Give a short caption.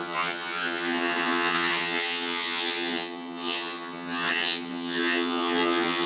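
Small youth motocross bike engines revving hard on a dirt track, the pitch climbing and dropping again and again as the riders open and close the throttle, with the sound dipping briefly several times.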